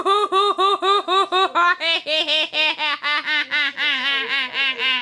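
A person laughing in a rapid, steady 'ha-ha-ha', about five or six beats a second. It starts high-pitched, drops lower about two seconds in, and keeps going while slowly sinking in pitch.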